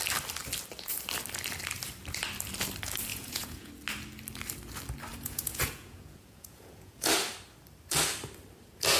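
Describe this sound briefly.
Hands squeezing and pressing thick glossy slime, trapped air bursting with sharp pops and crackles.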